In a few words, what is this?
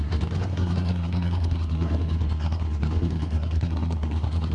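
car engine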